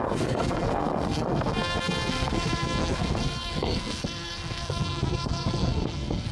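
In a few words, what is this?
model airplane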